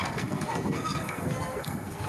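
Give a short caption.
Indistinct, muffled voices talking.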